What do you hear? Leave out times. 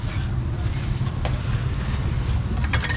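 Cleaver chopping meat on a round wooden chopping block.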